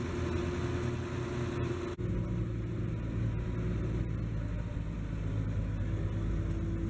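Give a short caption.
Schlüter Profi Trac 3500 TVL's 320 hp turbocharged, intercooled MAN diesel engine running steadily under load as the tractor pulls a disc harrow, heard from inside the cab.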